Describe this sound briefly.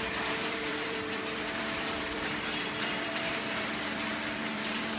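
Automatic horizontal hydraulic waste-paper baler running: a steady machine hum with several held tones over dense mechanical noise.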